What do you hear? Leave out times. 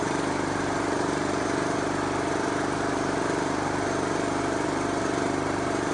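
Cub Cadet riding mower's engine running at a steady speed.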